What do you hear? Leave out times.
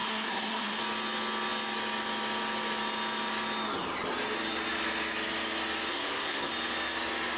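Pressure washer running a foam cannon.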